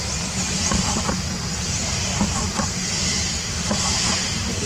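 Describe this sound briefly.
Steady outdoor background: an even high hiss over a low rumble.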